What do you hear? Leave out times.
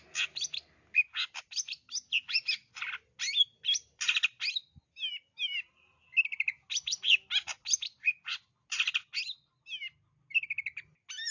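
Long-tailed shrike (cendet) singing in full voice ('gacor'): a fast, dense, chattering run of sharp high notes.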